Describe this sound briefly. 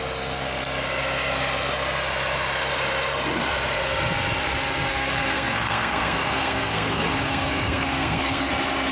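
Radio-controlled scale Bell LongRanger helicopter flying.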